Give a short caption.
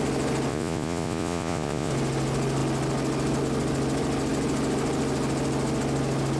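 Light aircraft engine and propeller running at steady power, a constant even-pitched hum with no change in level.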